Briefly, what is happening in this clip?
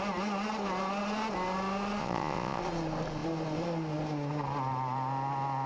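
Vortex RVXX 125 cc two-stroke engine of a Tonykart KZ2 shifter kart at racing speed, heard onboard, its revs climbing and dropping over and over through the corners of a lap.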